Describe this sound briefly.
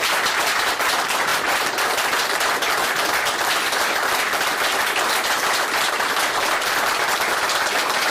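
A room full of people applauding, loud and sustained, with sharp individual hand claps close to the microphone.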